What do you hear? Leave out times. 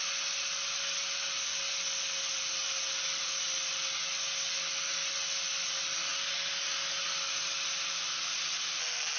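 Electric power tool running steadily with a hiss.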